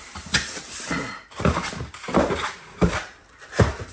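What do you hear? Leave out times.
Corrugated cardboard shipping box being opened by hand: packing tape slit with a small cutter and the flaps pulled open, giving irregular scrapes, rustles and knocks of cardboard.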